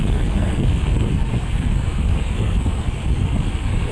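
Wind buffeting the camera microphone: a loud, uneven rush, with faint voices underneath in the first second or so.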